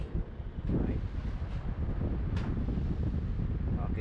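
Air blowing out of a Carrier inverter split-type air conditioner's indoor unit and striking the microphone: a loud wind rumble that rises about a second in and then holds steady. The unit is being test-run after cleaning.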